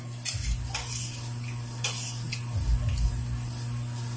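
Metal spoons clicking and scraping on plates while eating: a few scattered light clicks and some dull low thumps over a steady low hum.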